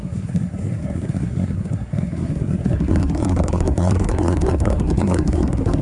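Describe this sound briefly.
Honda CBR400 inline-four engine idling steadily through an aftermarket LeoVince carbon-fibre slip-on muffler.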